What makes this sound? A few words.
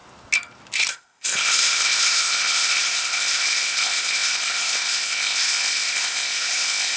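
power tool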